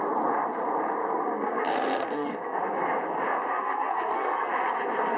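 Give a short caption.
Fighter jet engine noise, loud and steady, from jets flying low past a mountain ridge.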